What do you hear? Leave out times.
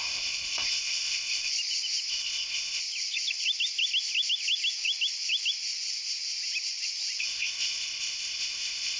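A steady, high-pitched, rapidly pulsing chorus of insects in the scrub.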